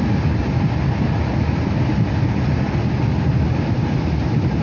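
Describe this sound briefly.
Steady running noise heard inside a Eurobahn regional train travelling at speed, heaviest in the low end, with no breaks or separate knocks.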